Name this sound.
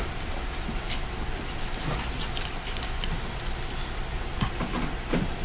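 room noise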